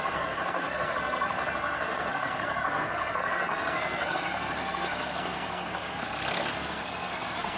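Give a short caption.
Heavy diesel engine running steadily.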